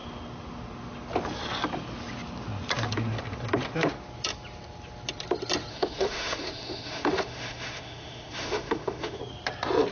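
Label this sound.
wrench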